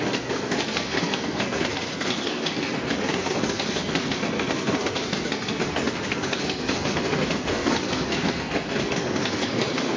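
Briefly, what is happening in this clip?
A long string of empty open-top coal hopper cars rolling past at steady speed: a continuous clatter of steel wheels on rail and rattling car bodies, with many small clicks throughout.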